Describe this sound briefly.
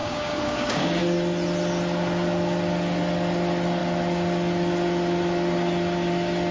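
Hydraulic power unit of a horizontal cardboard baler running under load with a loud, steady hum as the ram pushes a finished bale out of the chamber.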